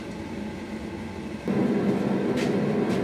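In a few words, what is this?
hammer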